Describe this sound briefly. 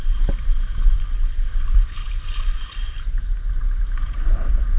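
Wind rumbling steadily on the microphone beside rippling water.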